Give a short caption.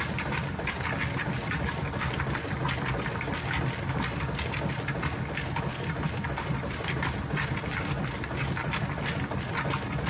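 Kenmore 80 Series top-load washer agitating in its rinse water: the motor and drive hum steadily while the agitator churns and sloshes the load.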